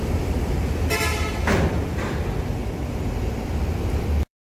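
Heavy diesel vehicle engines idling in a steady low rumble as trucks board a ferry, with a short vehicle horn toot about a second in. The sound drops out for a moment near the end.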